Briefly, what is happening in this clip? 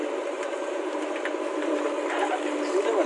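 Diesel engines of a backhoe loader and a tractor running steadily.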